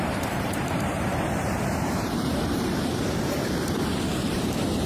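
Muddy storm floodwater rushing across an asphalt road in a steady rush.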